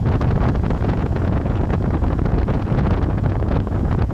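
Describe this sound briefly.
Wind rushing and buffeting over a microphone on a moving motorcycle, with a Moto Guzzi Bellagio's transverse V-twin engine running steadily underneath at road speed.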